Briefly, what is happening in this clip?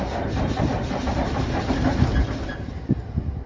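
A Detroit Diesel Series 60 inline-six diesel being cranked on its starter in freezing cold.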